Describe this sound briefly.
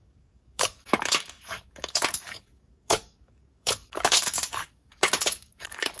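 Green slime squeezed and pressed by hand, crackling and popping.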